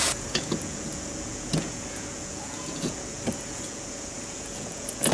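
Light metallic clicks and knocks of an air compressor pump being put back together, as the finned cylinder is fitted down over the piston, with a cluster of knocks about five seconds in.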